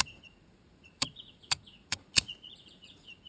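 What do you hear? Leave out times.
Barred Rock and Ameraucana chicks peeping over and over in short high cheeps, with sharp taps as chicks peck at the camera.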